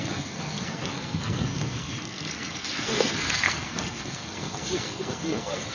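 Steady low rumble and wash of a small boat on open water, with wind on the microphone and faint voices in the background.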